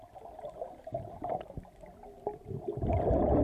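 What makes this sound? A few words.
scuba bubbles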